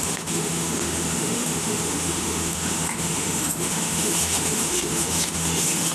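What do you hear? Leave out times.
Steel spoon stirring and scraping around a stainless steel bowl, clinking against it again and again at an uneven pace, as biscuit powder and milk are mixed into a thick batter. A steady low hum runs underneath.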